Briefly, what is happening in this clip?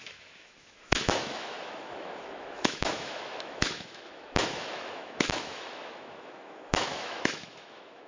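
A fireworks battery firing a string of shots.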